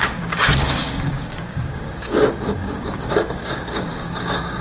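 Craft knife blade cutting through thick cardstock on a cutting mat: a series of short, faint scrapes with a few small ticks.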